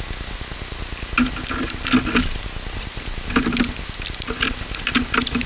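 Black-capped chickadee pecking and hopping at the seed feeder, light quick taps and clicks on the hard surfaces close to the microphone, coming in three short clusters from about a second in.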